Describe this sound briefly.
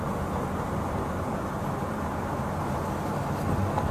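Steady road noise and engine hum heard inside the cabin of a car moving in freeway traffic.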